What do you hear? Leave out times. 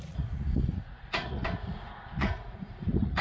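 Low wind rumble outdoors.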